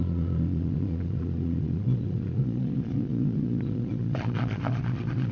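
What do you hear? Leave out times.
Diesel engines of road-works machinery, a small ride-on road roller and a backhoe loader, running with a steady low hum.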